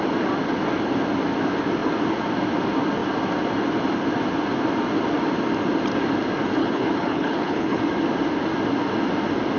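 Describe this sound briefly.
Steady cabin noise inside a Boeing 737-800 on final approach: a low hum from its CFM56-7B engines mixed with rushing airflow, with faint steady whining tones above.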